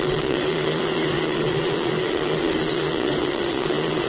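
Steady machine hum with one constant low tone, unchanging throughout.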